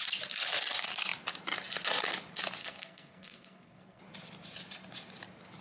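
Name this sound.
foil wrapper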